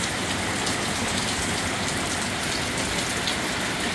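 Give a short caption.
Steady rain falling, with a few sharper single drops or drips landing now and then.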